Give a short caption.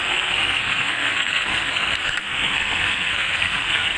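Laser fabric-cutting machine running as its head cuts a pattern: a steady hissing whir.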